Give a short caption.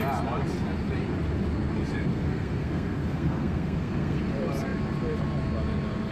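MBTA Green Line light-rail train running through the subway tunnel, heard from inside the car: a steady, loud low rumble of wheels on rail and traction motors.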